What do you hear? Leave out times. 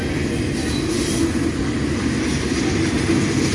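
Double-stack intermodal container cars rolling past on steel rails: a steady, continuous low rumble of wheels on track, with a few faint clicks and squeals.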